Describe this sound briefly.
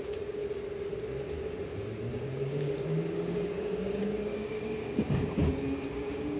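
81-725.1 "Baltiets" metro train pulling away and accelerating, heard from inside the car. The traction motors' whine climbs steadily in pitch, several tones rising together, over the rumble of the running gear.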